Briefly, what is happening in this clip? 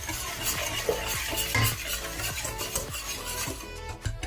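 A utensil stirring milk into a flour, starch, egg and sugar mixture in a pot, with a steady scraping and swirling against the pot.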